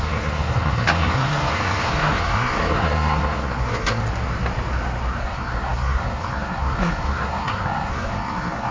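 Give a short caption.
Low traffic rumble with a few sharp clicks.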